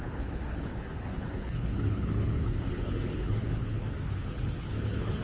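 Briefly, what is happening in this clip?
Road traffic on the street alongside.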